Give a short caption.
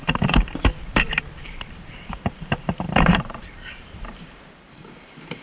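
Kyosho Mini-Z RC car.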